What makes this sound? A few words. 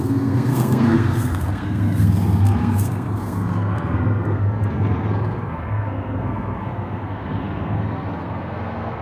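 car engine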